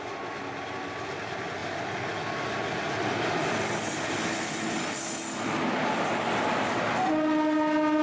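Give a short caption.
Express train passing close by.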